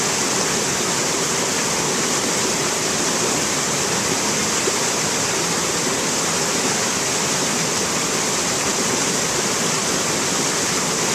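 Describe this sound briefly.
Rocky stream rushing and cascading over boulders: a steady, even, hissing water sound.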